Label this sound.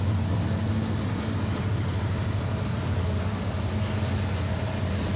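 freight train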